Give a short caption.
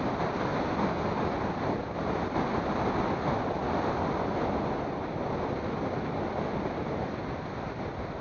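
Wind rushing over the microphone of a camera moving along a road.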